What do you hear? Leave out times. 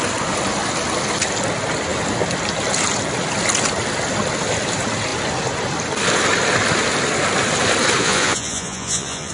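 River water rushing over rocks, with hands splashing as a fish is rinsed in the current.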